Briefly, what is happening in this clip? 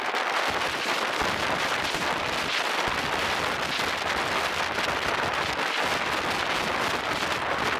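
Steady, loud wind rush over the camera microphone of a motorcycle riding at speed.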